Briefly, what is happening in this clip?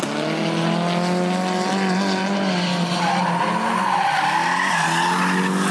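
Drift cars' engines revving up and down as they slide sideways through a corner, tyres squealing.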